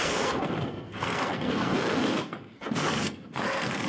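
Pneumatic wheel gun (impact wrench) spinning a race car's centre-lock wheel nut during a pit stop. It rattles loudly in three bursts with short gaps between them.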